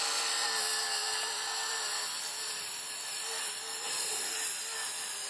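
Cordless circular saw starting up and ripping lengthwise through a 2x6 board, trimming off its rounded edge. The motor holds a steady tone under the even noise of the blade cutting the wood.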